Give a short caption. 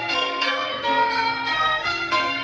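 A ring of six church bells, a mixture of Rudhall and Mears bells, rung in call changes and heard from outside the tower. Each bell strikes in turn in a steady, even rhythm, and the ringing of one stroke runs into the next.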